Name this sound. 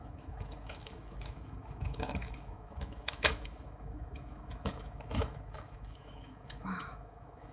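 plastic cutlery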